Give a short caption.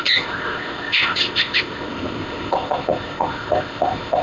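Small black-and-tan puppy making a few sharp, squeaky yelps.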